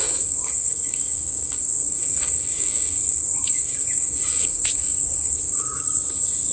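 Crickets chirping in a steady high-pitched drone, with a few faint clicks and knocks.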